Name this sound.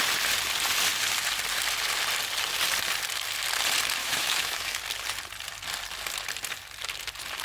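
noise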